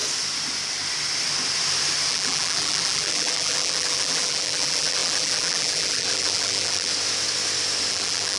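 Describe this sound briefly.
Coil nail welding machine running continuously: a steady mechanical hum under a strong, even high hiss, with no pauses.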